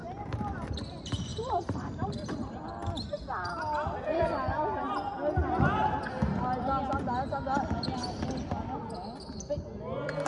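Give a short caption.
A basketball game on an indoor hardwood court: the ball bouncing on the floor as it is dribbled and passed, with indistinct calls and shouts from the players and the bench.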